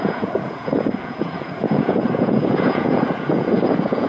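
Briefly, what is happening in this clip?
Sikorsky S-64 Air-Crane helicopter approaching.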